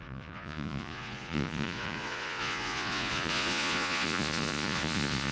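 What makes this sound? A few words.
model jet turbine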